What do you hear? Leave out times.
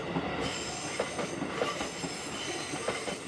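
A steady, evenly pulsing ding, typical of a level-crossing warning bell, sounds as a DE10 diesel locomotive approaches.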